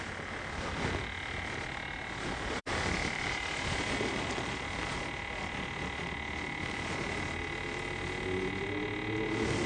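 Small electric motor of a battery-powered cat toy running steadily, swinging its wand-mounted toy mouse around, with a faint rasping whir.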